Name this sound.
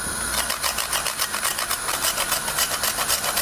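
grater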